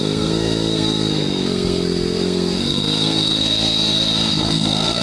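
Dirt bike engine revving under load, its pitch rising and falling unevenly, as the bike is worked out of a deep mud rut.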